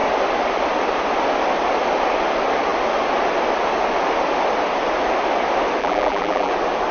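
Steady rushing of a fast whitewater torrent pouring over rocks.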